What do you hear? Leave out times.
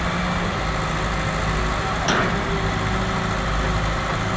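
John Deere 595D wheeled excavator's diesel engine running steadily as it digs and loads rubble, with a few sharp knocks from the bucket working the brick rubble.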